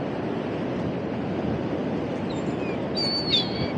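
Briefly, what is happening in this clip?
Steady rush of ocean surf breaking on the beach.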